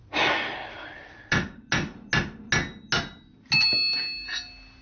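A hammer striking metal: five quick blows about 0.4 s apart, then a heavier strike that leaves the metal ringing, after a short clatter at the start.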